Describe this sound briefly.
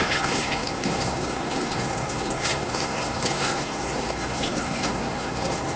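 A thin stream of tap water running and splattering onto a large sardine and a wooden cutting board as the fish is rinsed and handled, with a handful of short, sharp splashes or knocks now and then.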